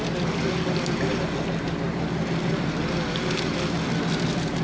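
Tour boat's engine running steadily with a low, even hum, with wind on the microphone.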